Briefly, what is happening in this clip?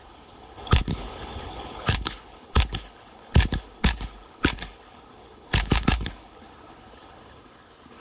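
Suppressed Ruger 10/22 short-barreled rifle firing .22 LR semi-automatically: about twenty shots in uneven strings, the last a quick run of about seven shots.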